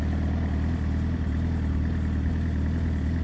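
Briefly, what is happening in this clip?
Motorcycle engine idling steadily.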